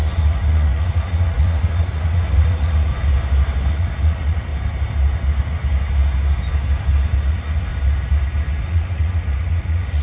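Pair of CSX diesel locomotives running with a steady low rumble as they move slowly along a yard track.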